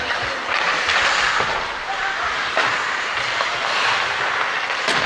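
Ice hockey play: skates scraping and carving on the ice, with sharp clacks of sticks and puck about a half, two and a half and four and a half seconds in.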